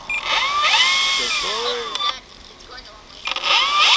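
Electric motor and propeller of a scale RC Draco bush plane whining up and down in pitch as it is throttled on the ground to back the plane up. There are two spells, one in the first half and a second rising near the end.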